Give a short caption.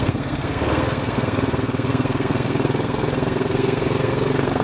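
Royal Enfield Bullet 500's single-cylinder engine running at road speed with wind noise.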